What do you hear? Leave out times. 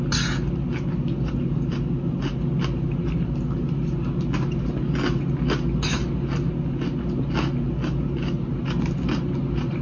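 Close-up chewing of a crisp salad of romaine lettuce, cucumber and croutons, with many small irregular crunches over a steady low hum.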